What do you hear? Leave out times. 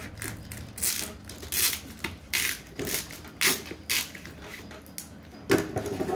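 Cardboard credit-card mailer being handled and opened by hand: irregular crinkling, rustling and sharp paper clicks, over a steady low hum.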